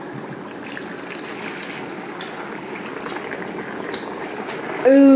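Dry ice bubbling in a bowl of warm soapy water beneath a swelling soap-film dome, a faint, steady bubbling. Near the end a child's voice exclaims.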